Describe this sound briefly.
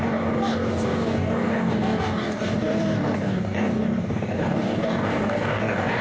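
A racing engine revved over and over close by, its pitch rising and falling with each blip, with short sharp cracks here and there among the revs.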